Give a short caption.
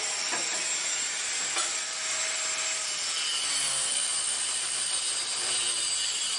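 Steady, scratchy rubbing and scraping on wood.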